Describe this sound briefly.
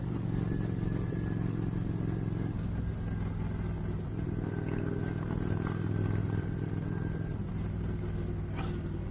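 Cruiser motorcycle engine running at a steady cruising pace, with wind and road noise.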